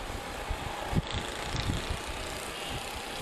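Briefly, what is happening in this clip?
Yamaha YBR 125 single-cylinder four-stroke motorcycle running at riding speed, with wind rumbling irregularly on the camera microphone.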